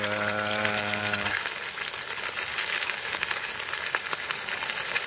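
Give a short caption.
Battered food deep-frying in a small pot of hot oil.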